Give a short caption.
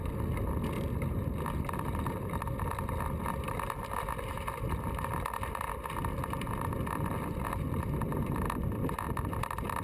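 Wind rushing over an action camera's microphone and road noise from a road bicycle riding along a highway.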